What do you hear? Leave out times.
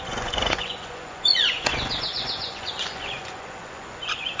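Small songbirds calling around a seed feeder: many short chirps repeating throughout, with several brief, rapid buzzy trills, over a faint outdoor hiss. A few sharp taps come through now and then.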